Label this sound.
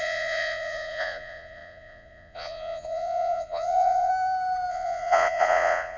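rooster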